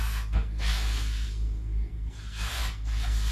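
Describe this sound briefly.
A man breathing slowly and audibly during a kneeling reach-through stretch, about five soft breaths in and out, over a steady low hum.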